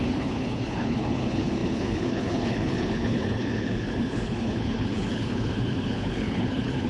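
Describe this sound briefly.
Seoul Subway Line 4 electric train pulling into the station and slowing to a stop: a steady rumble of wheels on rail, with whines that fall in pitch as it slows.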